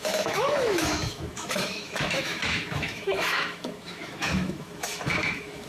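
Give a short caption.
A cloth wiping and rubbing across a whiteboard in quick, uneven strokes, with scattered light knocks and brief bits of children's voices.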